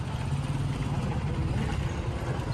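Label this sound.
motorcycle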